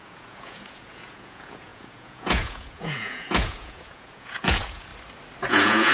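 Three dull thuds about a second apart, then a longer, louder noisy blow lasting about half a second and a small click near the end: blows struck to reshape the nose of a severed walker head, from a TV drama's soundtrack.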